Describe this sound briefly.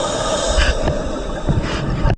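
Scuba breathing heard underwater.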